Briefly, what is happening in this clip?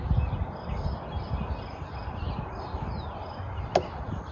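Outdoor ambience: a low wind rumble on the microphone under a steady, evenly pulsing insect chorus.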